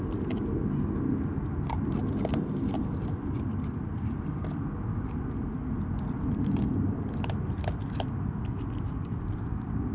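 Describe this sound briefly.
Raccoon chewing dry kibble close by, with many small, sharp crunches scattered throughout, over a steady low rumble.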